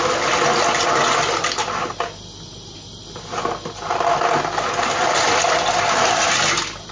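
Pasta being tipped from its box into a pot of boiling water, the water hissing and splashing, in two pours with a short pause between.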